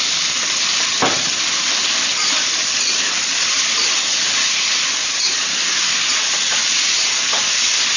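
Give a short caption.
Meat stir-frying in a hot iron wok.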